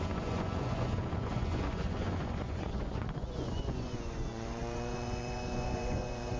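DJI Phantom 2 quadcopter's motors and propellers buzzing close to its onboard camera as it sits at ground level. A steady stacked tone comes in over the rush of the props about halfway through, then its pitch falls and the sound fades near the end.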